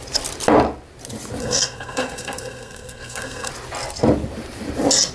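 Paddle wire being wrapped tightly around a bundle of evergreen boughs on a metal wreath form: rustling of the greens and scattered small metallic clicks, with one sharp click about half a second in.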